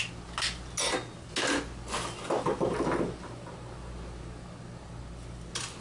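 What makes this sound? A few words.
bench objects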